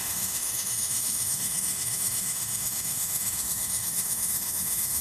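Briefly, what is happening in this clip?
Handheld 1000 W fiber laser welder running a weld along a thin stainless steel seam.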